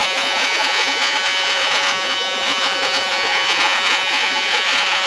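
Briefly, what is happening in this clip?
Electric motor of a power cleaning tool running steadily with a constant whine.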